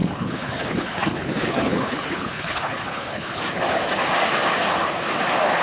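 Panavia Tornado's twin RB199 jet engines on the takeoff roll: loud, steady jet noise that grows louder, then cuts off suddenly near the end.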